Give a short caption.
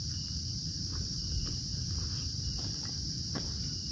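Steady high-pitched drone of forest insects.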